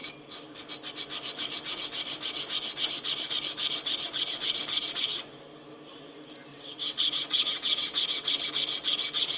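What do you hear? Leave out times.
Steel knife blade clamped in a vise being worked with a thin hand file.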